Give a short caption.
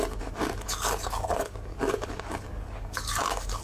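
A person biting and chewing hard ice.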